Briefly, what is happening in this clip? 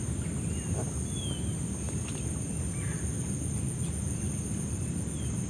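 Lakeside dawn ambience.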